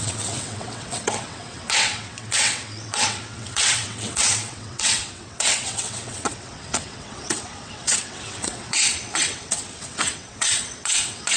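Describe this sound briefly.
Repeated sharp chopping knocks of a hand tool striking a tree trunk to strip off its bark.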